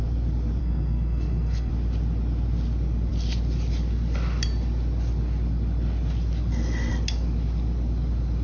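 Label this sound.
hum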